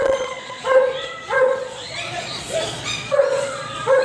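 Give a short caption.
Dogs barking and yipping over and over, about nine short, high-pitched calls in quick succession.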